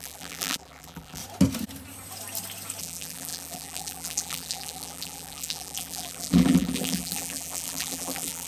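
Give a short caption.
Kitchen tap running into a stainless steel sink as fruit and vegetables are rinsed under the stream, with a few sharp knocks as produce and a bowl are handled.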